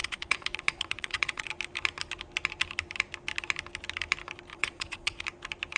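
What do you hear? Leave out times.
Steady fast typing on a Geonworks Frog mechanical keyboard with Gateron Clear linear switches, stems lubed with Krytox 205g0, mounted in an aluminum plate with CRP Desko keycaps.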